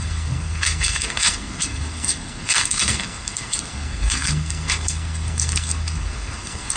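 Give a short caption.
Plastic 2x2x2 gear cube being turned by hand: faint, irregular clicking and rattling of its gear teeth and corner pieces as the layers rotate.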